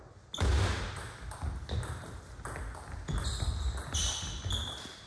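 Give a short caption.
Table tennis rally: the ball clicking rapidly off rubber-faced bats and the table, with short shoe squeaks on the sports hall floor.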